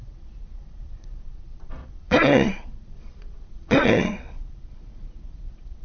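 A voice makes two loud, breathy non-word sounds about a second and a half apart, the first falling in pitch.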